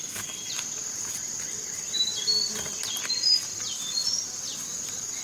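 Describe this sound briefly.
A machete chopping into giant taro corms: a few sharp strikes, spread out with long gaps, over a steady high drone of insects and scattered short chirps.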